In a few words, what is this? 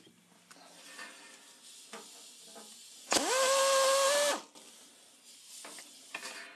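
air drill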